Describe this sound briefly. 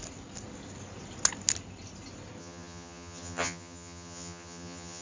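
Young Society finch × zebra finch hybrids in a hanging fleece nest tent, with a scattered handful of short, sharp sounds, some in quick pairs, over a faint steady hum.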